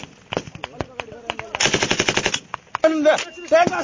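British Army L7 general-purpose machine gun (GPMG), fitted with a yellow blank-firing adaptor, firing short automatic bursts of about twelve rounds a second: one burst ends just as the sound begins, a few single shots follow, and a second burst of about ten rounds comes near the middle. Brief shouts come near the end.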